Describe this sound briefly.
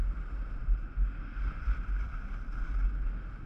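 Wind buffeting a body-worn action camera's microphone during a downhill ski run, a heavy rumble that swells and dips, with skis hissing and scraping over packed snow.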